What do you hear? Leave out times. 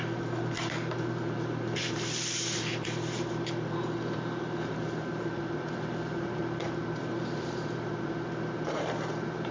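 Chef's knife cutting and dicing a yellow bell pepper on a plastic cutting board: scattered single knocks of the blade on the board, and a few brief scraping sweeps as pieces are pushed across it, over a steady faint hum.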